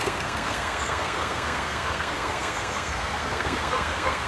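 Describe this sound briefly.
Steady rushing of a fast-flowing river running high.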